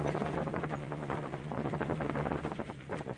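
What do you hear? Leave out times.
Vehicle engine running steadily as it drives a rough off-road trail, with scattered clicks and knocks.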